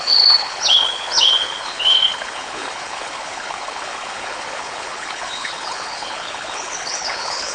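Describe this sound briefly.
Male blue-and-white flycatcher singing.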